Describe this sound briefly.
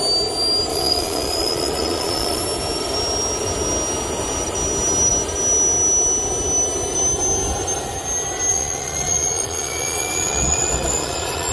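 Three small turbojet engines running together: a loud rushing roar with several high-pitched turbine whines at different pitches, slowly rising as the engines settle after start-up.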